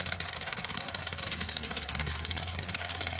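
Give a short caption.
Racing snowmobile engines: a low idling drone.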